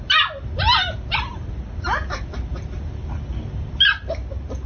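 A black Labrador retriever puppy yipping: a string of short, high-pitched barks that drop in pitch, about five of them. The loudest come just after the start and about four seconds in.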